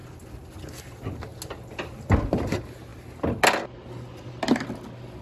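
A few sharp knocks and clatters from handling engine parts and tools, over a steady low hum.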